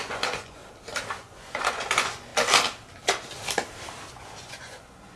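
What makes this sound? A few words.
cassette player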